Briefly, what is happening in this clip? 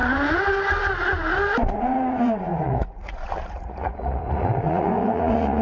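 Twin-motor RC speedboat running at speed, heard from on board: a steady motor whine over the rush of spray.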